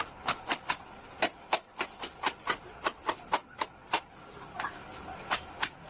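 Kitchen knife making quick slicing cuts into a peeled potato, each stroke coming down onto thin metal rods laid along either side of it on a cutting board: sharp clicks about three or four a second, with a short pause a little past halfway.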